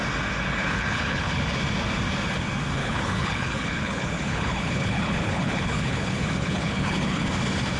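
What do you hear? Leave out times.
Boeing 737 jet engines running steadily at low power with a constant whine, as the airliner taxis onto and lines up on the runway.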